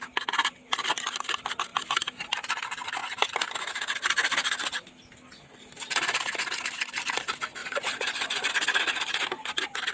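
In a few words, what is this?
scrubbing brush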